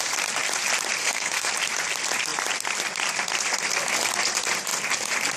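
Audience and the people on stage applauding: dense, steady clapping that falls away at the very end.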